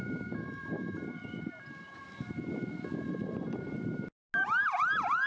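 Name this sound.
siren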